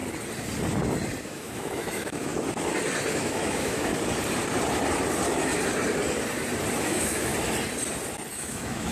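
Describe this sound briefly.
Florida East Coast Railway intermodal freight train rolling past at speed: the steady rolling noise of the cars' steel wheels on the rails, with no horn or engine in front.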